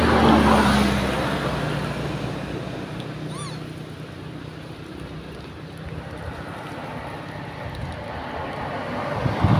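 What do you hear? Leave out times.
Road traffic.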